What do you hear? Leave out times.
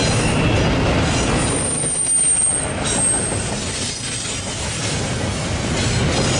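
Intermodal freight train of double-stack container well cars rolling past: a steady rumble of steel wheels on rail.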